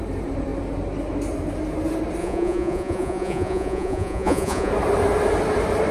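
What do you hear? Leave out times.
Minsk Metro train running, heard from inside the car.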